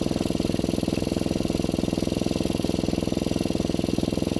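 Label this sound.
engine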